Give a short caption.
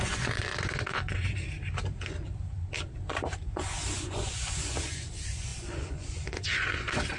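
Paper pages of a softcover activity book being opened, turned and smoothed flat by hand.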